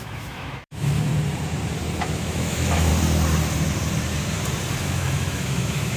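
Steady street-traffic rumble of passing motor vehicles. It cuts out briefly about half a second in and returns louder.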